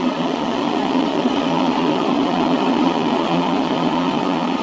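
Freight train of covered wagons rolling past, a steady rumble of wheels on the rails that swells a little in the middle.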